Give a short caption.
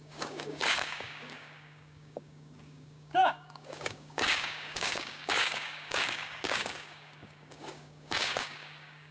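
A Shaolin whip swung and cracked again and again, each sharp crack often led in by a swish.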